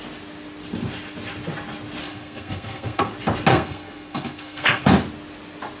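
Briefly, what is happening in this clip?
Wooden flat-pack furniture panels and rails being handled and fitted together: scattered clicks and clunks.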